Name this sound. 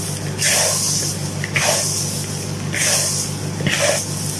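dry leaves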